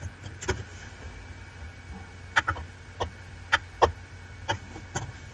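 Computer mouse clicking: about ten short, sharp clicks at irregular spacing, some in quick pairs.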